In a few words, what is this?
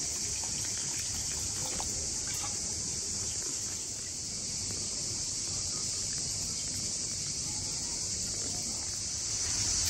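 insects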